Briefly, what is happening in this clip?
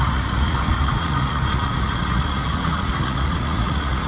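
Steady low engine rumble.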